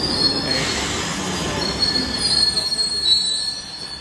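Glasgow Subway train pulling into the platform and slowing, with a high-pitched squeal over the running rumble and a short hiss about a second in; the sound drops away near the end as the train comes to a stop.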